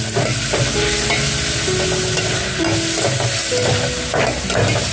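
Onions, whole spices and ginger-garlic paste sizzling in hot oil in a metal pot while a metal spoon stirs and scrapes them, with frequent short clinks of the spoon against the pot. This is the bhuno stage, frying the masala.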